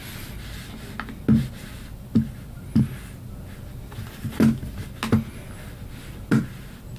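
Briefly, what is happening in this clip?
About a dozen short, sharp clicks and taps at irregular intervals, over a faint steady room hum.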